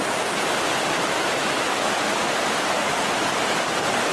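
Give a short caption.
Waterfall on the Yokokawa River rushing steadily, an even wash of falling water with no break.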